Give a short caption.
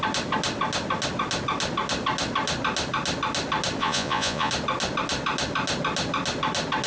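Hunter Coastal Breeze 44-inch ceiling fan running at speed.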